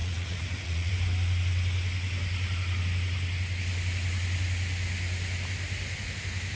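Steady outdoor background hiss with a low hum beneath it, a little louder from about half a second in; no bird calls.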